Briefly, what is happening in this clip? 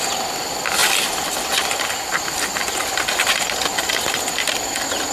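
Steady rain falling on a river and the plants along its bank: a soft, even hiss dotted with many irregular small drop ticks, over a steady high insect drone.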